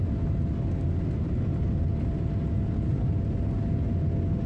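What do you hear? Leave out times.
Jet airliner takeoff heard from inside the cabin: a Boeing 787's engines at takeoff thrust with a steady whine over a deep rumble.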